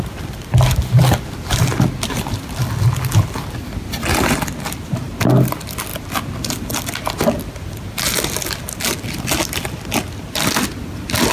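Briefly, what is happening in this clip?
Clear plastic shrink-wrap being torn and peeled off a cardboard retail box, crinkling and crackling in irregular bursts.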